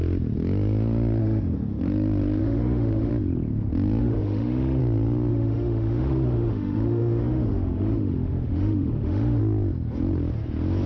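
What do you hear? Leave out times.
Motorcycle engine running hard and revving up and down without a break as the bike is ridden, the pitch rising and falling with the throttle.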